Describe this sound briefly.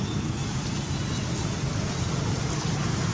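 Steady low background rumble.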